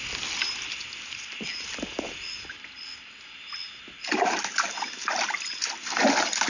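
Water splashing and pouring as a hand net scoops a catfish out of a shallow stream and lifts it clear, starting about four and a half seconds in. Before that, only a faint high chirp repeats every half second or so.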